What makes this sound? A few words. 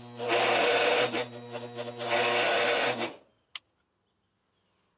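starter motor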